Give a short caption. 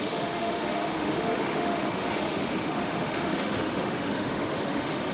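Steady din of a railway station train shed with passenger trains standing at the platforms: a constant low hum with a faint steady whine, and a few light clicks and knocks.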